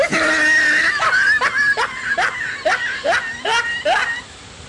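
High-pitched snickering laugh: a quick run of short rising squeaks, a little over two a second, that stops about four seconds in.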